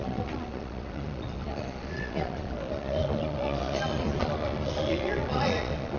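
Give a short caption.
Indistinct talking in a reverberant school gymnasium: voices away from the microphone, one of them asking a question, with audience murmur behind.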